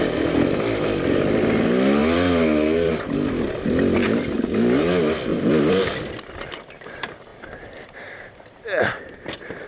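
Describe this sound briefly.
Off-road dirt bike engine revving up and down over and over as it is worked over rocks, the pitch climbing and falling in short surges.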